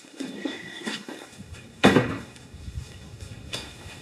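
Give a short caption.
Wooden boards and chair parts being set down and knocked against a wooden workbench: a scattering of separate hard wooden knocks.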